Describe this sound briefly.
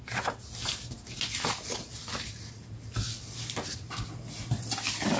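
Paper being handled close up: uneven bursts of rustling, tearing and crinkling.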